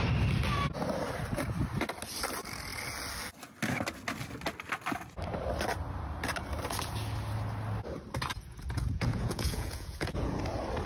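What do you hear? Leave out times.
Skateboard wheels rolling on ramps and concrete, broken by many sharp clacks and thuds as boards hit the ground and skaters fall.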